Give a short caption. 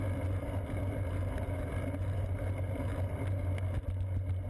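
Steady, loud rumble of road vibration and wind noise picked up by a seat-post-mounted GoPro Hero 2 action camera on a moving bicycle, with a constant low drone.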